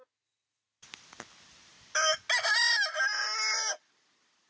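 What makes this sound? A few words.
rooster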